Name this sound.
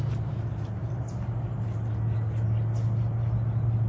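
engine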